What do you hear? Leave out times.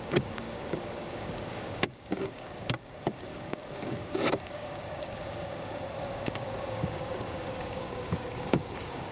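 Scattered sharp plastic clicks, snaps and knocks as the cabin air filter access cover and the glove box of a 2011–2016 Scion tC are fitted back into place, over a steady background hiss.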